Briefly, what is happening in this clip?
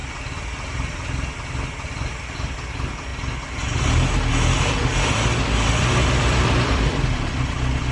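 Morris 8 Series 1 four-cylinder side-valve engine idling on choke, newly running on fuel from its own tank.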